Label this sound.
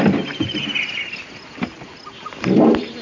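boat splash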